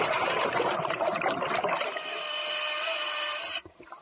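Scuba diver breathing underwater through a regulator: a loud rush of exhaled bubbles, then about two seconds in a steady tone that stops shortly before the end.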